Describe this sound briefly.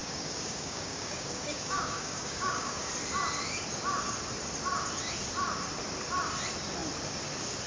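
Steady high-pitched insect buzzing.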